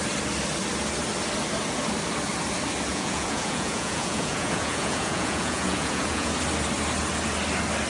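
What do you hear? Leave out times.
Automatic carpet washing machine running.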